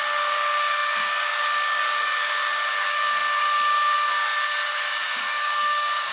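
An electric motor running steadily, a constant hiss with a high even whine, like a vacuum or blower.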